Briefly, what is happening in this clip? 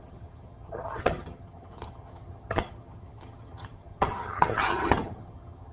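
Steel ladle clinking and scraping against a steel saucepan while boiling milk tea is stirred.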